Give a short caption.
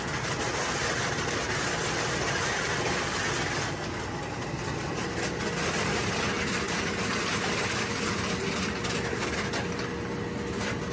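Aluminum can crusher running steadily, with loose aluminum cans clattering as they tumble off the conveyor into its steel hopper.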